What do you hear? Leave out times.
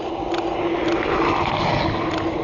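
Mountain bikes passing close one after another on a dirt-and-gravel descent, their tyres crunching over the loose surface.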